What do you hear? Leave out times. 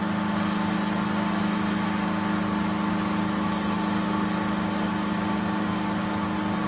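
Thojomech TFC11 CNC milling machine running steadily as its spindle drives a 12 mm four-flute end mill through aluminium under flood coolant: an even hum with a few steady tones and no change in pitch or level.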